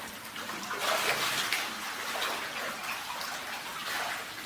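Water splashing and sloshing in a shallow concrete fish tank as a man wades and scoops Vietnamese koi (climbing perch) with a plastic sieve basket. The splashing is busiest about a second in.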